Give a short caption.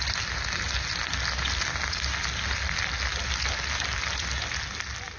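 Whole fish sizzling and crackling as it grills over hot embers.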